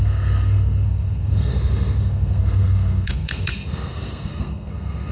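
Three sharp knocks in quick succession, a little past the middle, as wooden bow-drill pieces are handled, over a steady low rumble that fades out as the knocks end.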